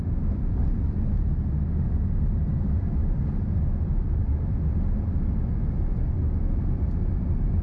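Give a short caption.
Loud, steady cabin rumble of an Airbus A350-900 on its take-off run, its Rolls-Royce Trent XWB engines at take-off thrust, heard from a seat behind the wing.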